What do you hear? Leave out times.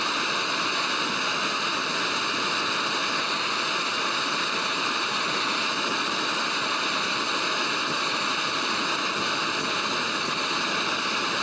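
Small gas canister stove burning under a metal mug: a loud, steady hiss of gas and flame.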